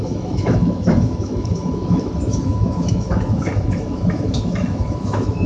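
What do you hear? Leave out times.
Cab of a CNR Mitsubishi electric multiple unit rolling along the track: a steady running rumble with irregular clicks and knocks of the wheels over rail joints and switches, and a faint steady tone underneath.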